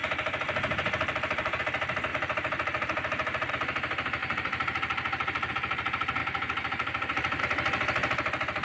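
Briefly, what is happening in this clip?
Small engine-driven water pump running steadily, its engine giving a rapid, even knocking as it draws water out of the pit through its suction hose.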